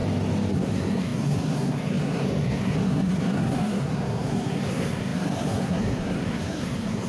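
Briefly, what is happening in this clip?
Road traffic going by close at hand: motorcycles and cars passing one after another, their engine notes rising and falling with each pass.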